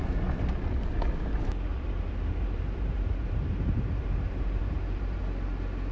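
An offroad vehicle driving on a dirt track, heard from inside the cab: a steady low rumble of engine and tyres on gravel.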